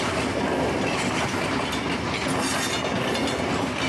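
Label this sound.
train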